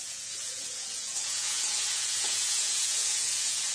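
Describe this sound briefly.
Chopped vegetables sizzling in a hot aluminium wok, with a metal spatula clicking and scraping against the pan as they are stirred.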